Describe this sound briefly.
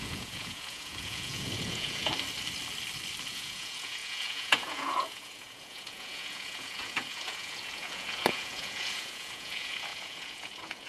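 Bacon and butter sizzling in a frying pan, a steady hiss, with a few sharp clicks of a metal spatula against the pan.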